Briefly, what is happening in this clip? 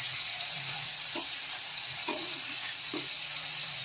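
Seer fish steaks shallow-frying in hot oil in a flat pan: a steady sizzle, with light clicks of a steel spoon and spatula against the pan as the pieces are turned.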